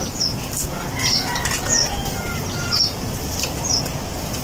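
A small bird chirping: short high chirps about once a second over a steady low background rumble.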